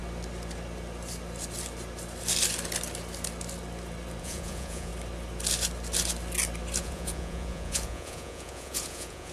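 Painted waxed deli paper crinkling and rustling as it is pressed down and peeled up by hand, in short bursts about two seconds in and again around five to six seconds in. A steady low hum runs underneath and stops abruptly about eight seconds in.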